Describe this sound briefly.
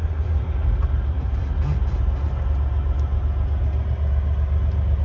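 Semi truck's engine and road noise heard inside the cab while driving slowly through town.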